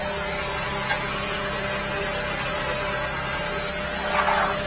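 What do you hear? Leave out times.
Water spraying from a high-pressure sewer jetter hose. Under the steady hiss.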